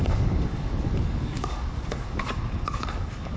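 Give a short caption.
Pickleball paddles striking a hollow plastic ball in a rally: a run of sharp, hollow pops at irregular intervals, some close together, over a low rumble.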